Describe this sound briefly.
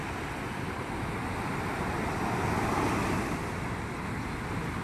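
Surf breaking and washing up a sandy beach.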